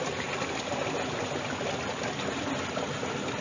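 Rocky river water flowing over and between boulders, a steady rushing.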